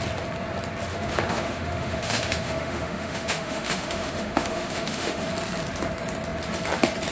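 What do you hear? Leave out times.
Plastic courier pouch being cut open with scissors and pulled apart by hand.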